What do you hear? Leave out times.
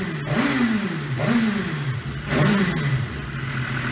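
BMW S1000RR inline-four engine breathing through an SC Project slip-on silencer with its dB-killer baffle removed, idling steadily.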